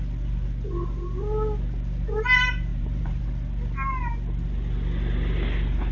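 A domestic cat meowing: a few short calls, the loudest about two and a half seconds in and the last falling in pitch. The cat makes them while carrying its fetch toy back.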